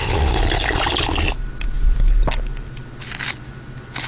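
Slurping pork soup broth straight from the bowl for about a second and a half, then a swallow and faint mouth sounds.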